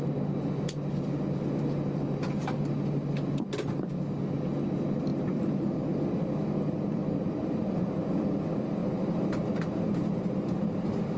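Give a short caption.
Steady low hum of an Airbus A320 cabin while the airliner taxis on its idling jet engines, with a few faint clicks.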